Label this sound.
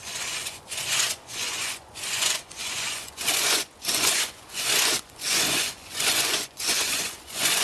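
crosscut saw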